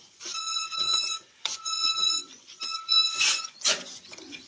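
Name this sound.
beeping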